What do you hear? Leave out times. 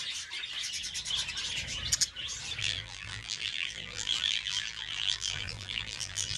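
A flock of budgerigars chattering, a steady mass of many overlapping high chirps and warbles.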